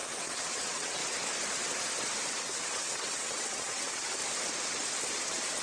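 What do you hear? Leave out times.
Sustained, dense audience applause, steady in level throughout.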